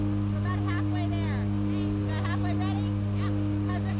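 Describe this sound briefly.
Turboprop aircraft engine and propeller droning steadily, heard inside the cabin of a jump plane climbing to altitude.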